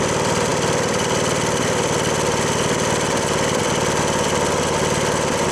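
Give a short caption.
Tecumseh Enduro OHH55 small single-cylinder engine running at a steady speed while its crankshaft speed is read with a mechanical tachometer during governor adjustment.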